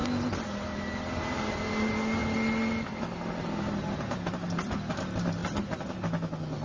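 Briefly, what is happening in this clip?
Chrysler Viper GT3's V10 racing engine heard from on board, pulling hard through the gears: its note rises and drops back at each gearchange.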